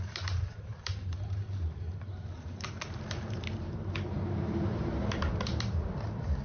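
Sharp plastic clicks and knocks from a toy excavator's arm and bucket being worked by hand, scooping sand into a plastic toy dump truck, more frequent in the second half, over a steady low rumble.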